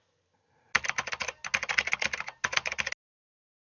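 Computer keyboard typing: a quick run of key clicks in three short bursts, starting about a second in and stopping just after three seconds.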